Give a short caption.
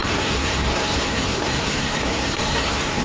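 Light rain.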